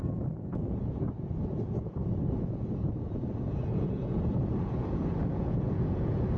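Express passenger train running at speed, heard from the open door of a coach: a steady, loud rumble of wheels on the rails mixed with rushing wind, with a few faint clicks.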